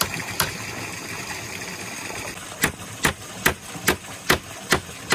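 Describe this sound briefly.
Sharp strikes of a hand tool: two single knocks.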